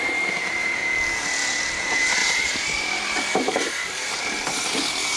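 Wooden planks being handled and set against one another on the ground, with a few dull knocks, the clearest about three and a half seconds in. A steady high-pitched whine from a running machine sounds throughout.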